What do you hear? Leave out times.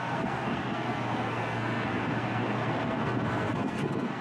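Twin-engine jet airliner on final approach.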